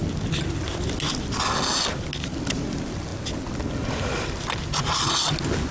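Plastic food wrapping crinkling and rustling as a gloved hand handles it, with scattered small clicks and two louder crinkles, about one and a half seconds in and again about four and a half seconds in.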